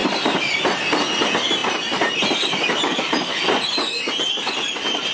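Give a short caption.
Freight train of covered hopper cars rolling past close by, wheels clattering steadily over the rail joints, with a thin high wheel squeal running along with it.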